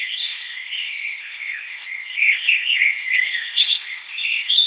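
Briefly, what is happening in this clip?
Many birds chirping and calling at once, a dense chorus of short overlapping chirps.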